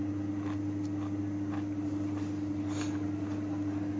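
A steady low hum starts just after the beginning and cuts off abruptly near the end. It holds one even pitch the whole time, with scattered crisp clicks of someone chewing raw onion over it.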